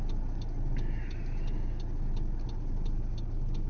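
A car's engine idling, a steady low rumble heard from inside the cabin, with a light regular ticking about three times a second.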